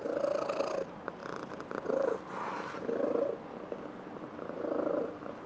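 Domestic cat purring softly, the purr swelling and easing in a slow rhythm with its breathing, about every one and a half seconds.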